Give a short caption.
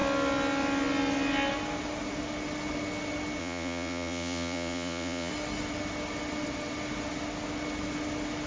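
Five-axis CNC wood router's spindle running with a steady whine.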